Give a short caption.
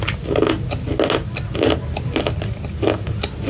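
Sticks of slate bitten and chewed close to the microphone.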